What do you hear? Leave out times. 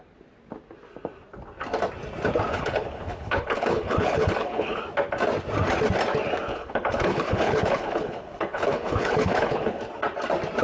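Briggs & Stratton 208 cc snow blower engine cranked over by its recoil starter with the spark plug out, so it spins freely and cannot fire. The cranking makes a rapid clattering whir.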